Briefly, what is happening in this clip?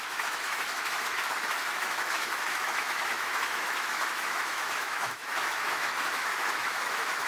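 An audience applauding steadily.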